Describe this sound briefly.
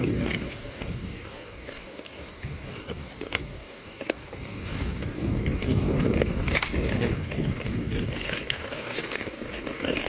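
Wind buffeting the camera microphone as a mountain bike descends a dirt trail at speed, with the rattle and knocks of the bike over rough ground.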